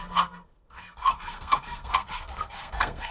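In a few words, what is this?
hacksaw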